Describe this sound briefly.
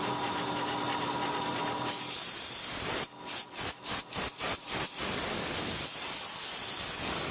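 CNC milling machine's end mill cutting aluminum under flood coolant: a steady whine of the spindle and cut over a coolant hiss.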